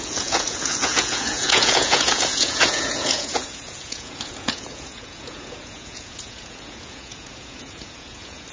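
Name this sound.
leaves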